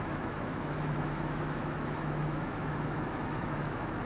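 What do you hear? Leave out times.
Car ferry's engines running under power, a steady drone with a low hum that comes and goes, over the rush of the propellers churning the water.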